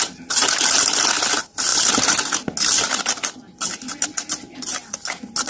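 Wire hand whisk rattling fast against a stainless steel bowl as it beats egg, oil and sugar, a rapid run of clicks. It breaks off briefly a few times, then goes on lighter and sparser in the second half.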